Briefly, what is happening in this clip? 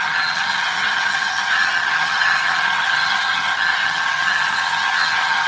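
HO-scale model diesel locomotive's DCC sound decoder playing a steady diesel engine sound through the model's small speaker.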